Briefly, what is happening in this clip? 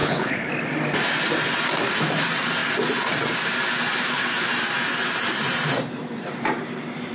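Automatic screen printing press: knocks and clatter as the squeegee carriage moves.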